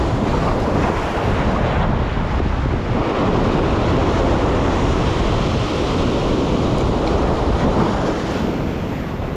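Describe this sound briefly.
Ocean surf washing over a rock ledge, rising and falling in swells, with wind buffeting the microphone.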